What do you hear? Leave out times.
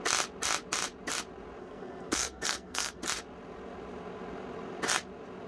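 MIG welder stitch-welding sheet-steel running board panels together.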